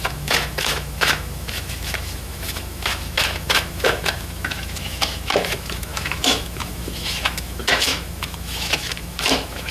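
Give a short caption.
A deck of oracle cards being shuffled by hand: irregular soft snaps and slaps of card stock.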